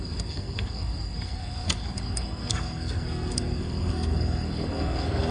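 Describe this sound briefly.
A few faint metallic clicks as a cam sprocket and cam chain are fitted by hand onto the camshaft of a Honda Lead scooter engine, over a steady high chirring of crickets.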